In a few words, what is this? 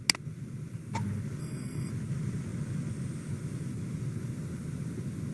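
computer keyboard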